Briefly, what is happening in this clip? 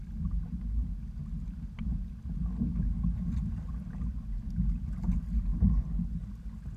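Wind buffeting the microphone in a steady, uneven low rumble, with water splashing and lapping against the hull of a Hobie sailing kayak under sail.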